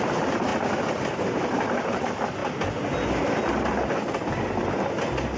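Passenger train coaches rolling past close by at speed, a dense rushing rumble with the wheels clacking over the rail joints; from about two and a half seconds in, low thuds of the wheel sets crossing the joints come in a repeating pattern.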